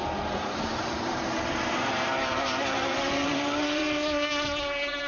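Historic racing hydroplane's outboard engine running at high revs as the boat speeds past at close range, over the hiss of its spray. The pitch dips slightly, then climbs, and the sound is loudest about three and a half seconds in as the boat goes by.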